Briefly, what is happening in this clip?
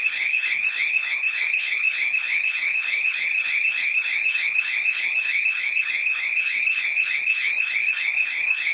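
Burglar alarm sounder going off continuously with a loud, high, rapidly warbling tone. It is a false alarm, which the owner puts down to heat from the wall heater's ignition flame tripping the motion sensors.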